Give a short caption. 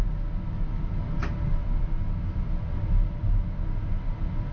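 CAF Urbos 100 tram running, heard from the driver's cab: a steady low rumble from the wheels and running gear, with a few short clicks.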